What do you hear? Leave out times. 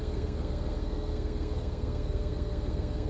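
Freightliner M2 tow truck's hydraulic wheel lift moving, a steady hydraulic whine over the diesel engine's low running.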